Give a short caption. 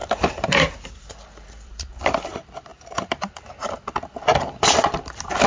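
Clear plastic blister packaging crinkling, crackling and clicking as it is handled, in irregular bursts with short pauses.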